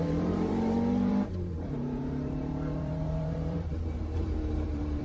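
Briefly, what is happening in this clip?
Air-cooled VW Beetle flat-four breathing through a 4-into-2-into-1 exhaust, accelerating, heard from inside the cabin.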